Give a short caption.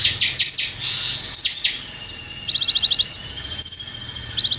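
Sunbird singing: a run of fast, high twittering trills.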